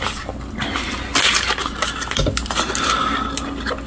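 Small cardboard box being opened and a clear plastic bag pulled out of it: soft rustling and crinkling of plastic, with a couple of sharp clicks, the loudest about two and a half seconds in.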